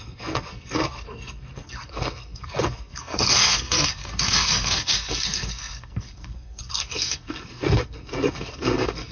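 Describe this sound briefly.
Sonic nugget ice being chewed with steady rapid crunching, along with a metal spoon scraping and scooping ice from a plastic bag.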